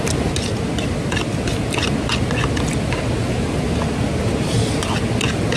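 Steady rushing of a river and stream, with a scattered run of sharp clicks and crackles on top of it.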